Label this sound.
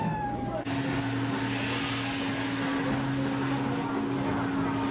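stuffing machine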